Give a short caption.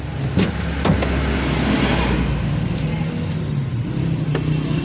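Car engine running and road noise, heard from inside the car's cabin as it drives slowly in traffic.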